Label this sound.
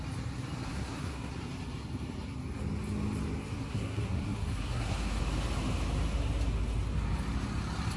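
traffic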